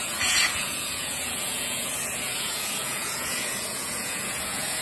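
Steam cleaner nozzle hissing out a steady jet of steam, with a brief louder spurt about half a second in.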